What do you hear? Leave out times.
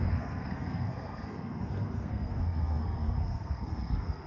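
Crickets chirping.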